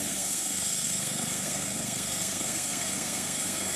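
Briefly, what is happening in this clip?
AgustaWestland AW139 helicopter's twin turboshaft engines and rotors running steadily, a constant high whine over the rotor noise.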